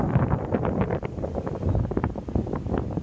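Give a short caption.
Wind blowing in gusts across the microphone, a low, uneven rumble.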